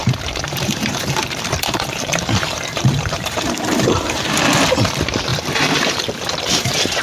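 Water trickling and splashing as wet live lobsters and netting are handled in a plastic basket, with one sharp click about two seconds in.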